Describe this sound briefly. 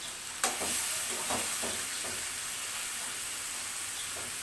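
Fish pieces and spice paste sizzling in an aluminium karai as a spatula stirs them, with scattered clicks and scrapes of the spatula against the pan. The masala is being fried down (koshano) with the fish.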